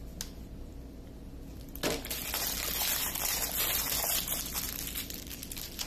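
Small plastic bags of diamond-painting resin drills crinkling and rustling as they are handled, starting about two seconds in.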